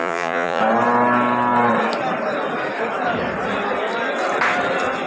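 A cow mooing once, a single steady low call lasting about a second, starting about a second in, over background voices. A brief sharp click follows later.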